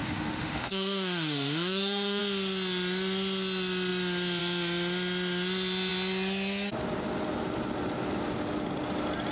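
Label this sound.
chainsaw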